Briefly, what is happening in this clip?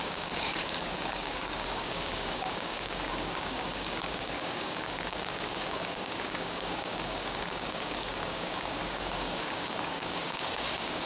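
Rain falling steadily, with scattered sharp taps of individual drops landing close to the microphone.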